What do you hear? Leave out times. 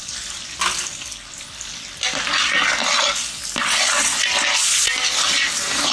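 A long metal ladle stirring thick, simmering gravy in a large aluminium pot, scraping and now and then knocking against the pot.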